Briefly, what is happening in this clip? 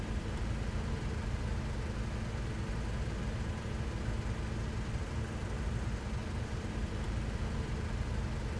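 Car engine idling: a steady low rumble with a faint hum.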